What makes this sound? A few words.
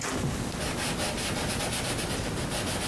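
painting strokes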